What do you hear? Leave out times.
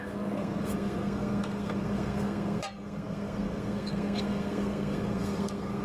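A few sharp metallic knocks and clinks of a knife-changing key working on a Kuhn disc mower's cutter bar while a blade is swapped.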